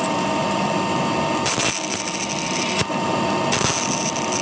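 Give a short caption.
Bandsaw running with a steady hum.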